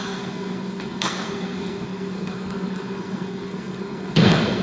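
Table tennis ball hitting bat and table: two faint ticks early on, then two sharp knocks near the end about a second apart as the point is played. A steady low hum runs underneath.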